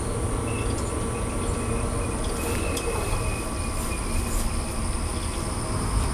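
King KP130 pellet stove running on high heat: a steady low blower hum with a thin, steady high whine over it, and a few faint ticks.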